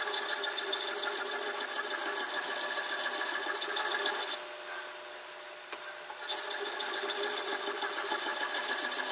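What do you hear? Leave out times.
Sharpening stone on a guided-rod knife sharpener worked back and forth along a clamped chef's knife edge: a steady scraping rasp in three long spells.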